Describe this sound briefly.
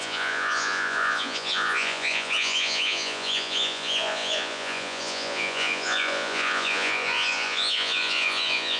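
A chorus of small birds chirping and twittering in quick, high calls.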